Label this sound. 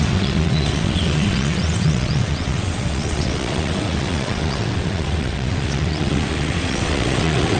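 jet airliner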